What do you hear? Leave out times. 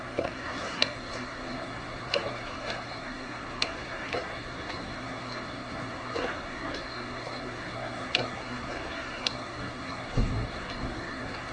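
Room tone.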